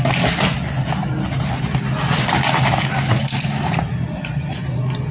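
Small cardboard box being handled and turned over in the hands, with a handful of light taps and scrapes of cardboard and a utility knife against it. A steady low hum runs underneath.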